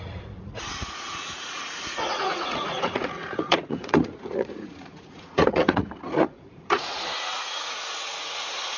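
A boat's fiberglass-covered floor and the rotted plywood under it being cut and torn out: a rasping, saw-like noise with several sharp cracks, stopping and starting abruptly.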